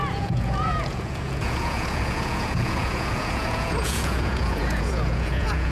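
A parade vehicle's engine running with a low steady rumble, with a short sharp air-brake hiss about four seconds in. Short shouts and low thuds in the first second.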